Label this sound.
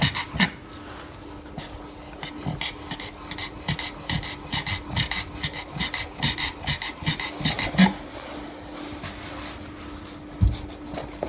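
dog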